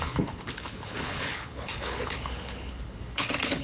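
Scattered light clicks and knocks of tool handling, with a faint rustle: a cordless drill being picked up and brought to a plastic transducer mount. The drill motor is not running.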